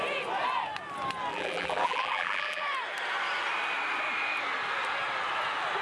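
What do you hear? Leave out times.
Football crowd in the stands yelling and cheering, many voices overlapping at once.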